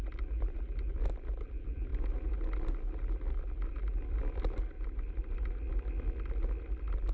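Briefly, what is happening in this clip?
Mountain bike riding fast over a dirt trail: steady wind rumble on the microphone, with many small rattles and clicks from the bike and camera mount as the tyres run over rough ground.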